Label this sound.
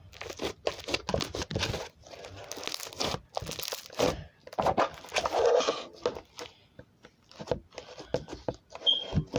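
crinkling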